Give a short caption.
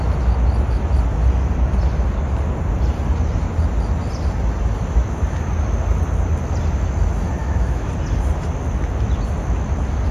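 Steady outdoor background noise with a low rumble and no distinct event standing out.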